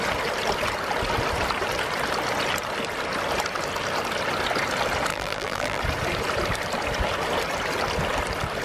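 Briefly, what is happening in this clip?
Shallow river water running steadily over a sandy bed, a continuous, even rushing and trickling.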